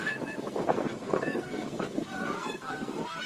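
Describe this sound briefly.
A flock of Canada geese honking, many short calls overlapping all through, as the flock flies low over the water.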